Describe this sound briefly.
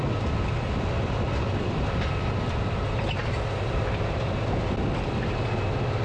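Deutz Fahr 6175 TTV tractor's 6.1-litre turbocharged six-cylinder diesel running steadily under load as it pulls a disc chisel plow through the soil.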